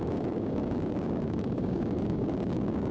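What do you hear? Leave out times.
Steady rumbling hiss of an ice yacht's runners sliding at speed over black ice, mixed with wind buffeting the microphone.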